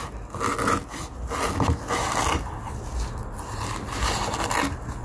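Knife blade cutting into coarse natural-fibre rope, with scratchy scraping and a few sharp crackles as the fibres part, as a sharpness test of the Miguel Nieto Shaman Bushcraft knife's N695 steel edge.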